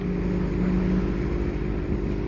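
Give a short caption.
Steady low electrical hum of running aquarium equipment (air pump and filter).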